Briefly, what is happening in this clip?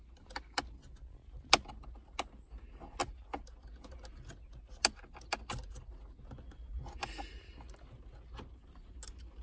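Irregular metallic clicks and clinks of an Allen key working the bolts of a short-shift kit clamped onto a car's gear lever as it is tightened, over a steady low hum.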